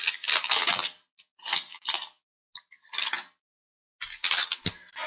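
Football trading cards being slid and flipped by hand out of a pack wrapper: a run of short, irregular papery swishes, with one sharp snap near the end.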